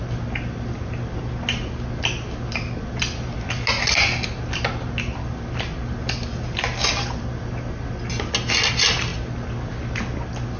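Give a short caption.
Steel knife and fork clinking and scraping against a plate while cutting cooked steak into pieces: irregular light clicks.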